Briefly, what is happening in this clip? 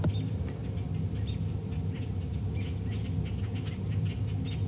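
Small bird pecking and cracking black sunflower seeds in a window-mounted feeder: a scatter of faint, quick clicks and taps, with a few louder taps, over a steady low hum.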